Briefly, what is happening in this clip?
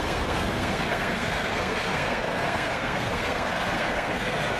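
New Jersey Transit train of single-level passenger coaches passing at speed.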